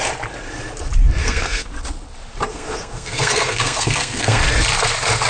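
Clean water splashing and trickling as a bee water feeder and its tank are rinsed free of disinfectant, with a few low thumps.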